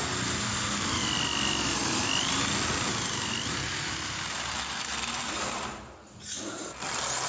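Electric drill boring into a wooden door, its motor whine rising and falling as the bit loads up. It lets off briefly about six seconds in, then runs again.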